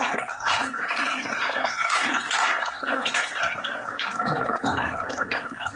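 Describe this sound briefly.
Pork humba simmering in dark sauce in a stainless steel pot: irregular bubbling and popping, with a few louder pops, over a steady low hum.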